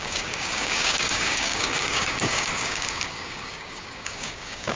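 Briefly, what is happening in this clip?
Stiff split plant strips rustling, scraping and clicking against one another as gloved hands weave them into a pot trivet. The sound is faint.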